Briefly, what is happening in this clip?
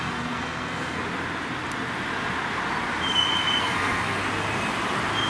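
Road traffic and city bus engines running.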